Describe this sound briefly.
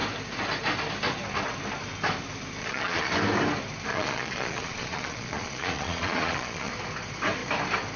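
Lonking excavator working loose rock: a steady rumble.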